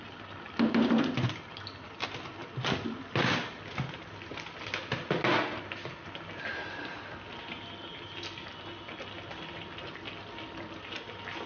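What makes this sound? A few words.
pouring milk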